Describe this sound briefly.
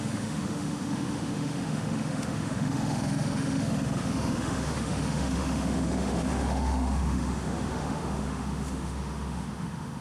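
Motor vehicle traffic: steady engine and tyre noise from passing cars.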